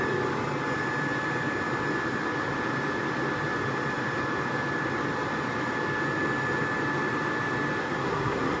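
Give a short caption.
Electric blower running steadily, pushing air through a sheet-metal venturi burner box: a steady rush of air with a high motor whine.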